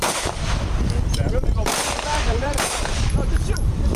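Handgun shots from a line of pistol shooters: four loud, sharp shots at uneven intervals, with fainter shots from farther down the line between them, over a steady low rumble.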